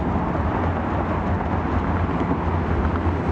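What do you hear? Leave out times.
Steady outdoor city noise of distant road traffic.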